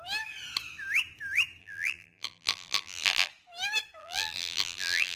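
Indian ringneck parrot whistling: a quick series of short rising whistles and upswept chirps, mixed with sharp clicks and a couple of harsher chattering bursts.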